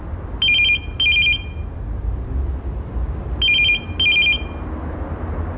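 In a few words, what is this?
telephone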